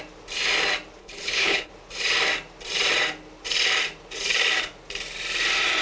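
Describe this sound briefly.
Turning tool cutting basswood spinning on a lathe, with the lathe motor's low hum underneath.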